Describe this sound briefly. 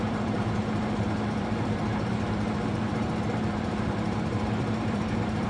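A 15" x 54" Leblond Regal Servo Shift engine lathe running with the spindle turning and the power feed engaged.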